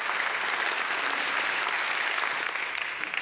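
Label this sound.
audience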